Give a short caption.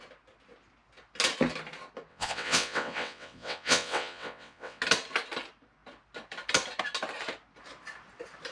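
Knocks, clanks and scraping of sheet-metal humidifier and duct parts being handled and fitted.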